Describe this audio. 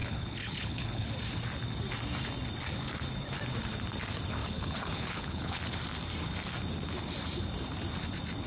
Moscow garden ambience
Lilac garden in Sokolniki Park in Moscow. people walk, bicycles pass, birds communicate, lilac blooms. May 2015.
ZOOM H2n